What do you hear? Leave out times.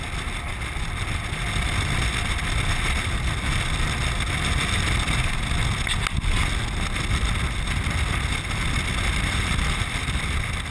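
Steady rush of wind and low rumble from a land sailer running across a dry lake bed, heard from a camera mounted on the craft.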